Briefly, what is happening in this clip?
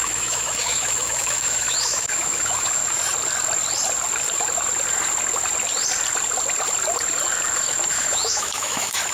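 Small stream running, a steady trickling rush of water, with a steady high-pitched tone over it and a few sharp clicks here and there.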